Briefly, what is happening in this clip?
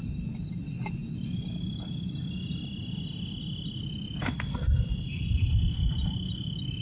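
Crickets chirping steadily in the background.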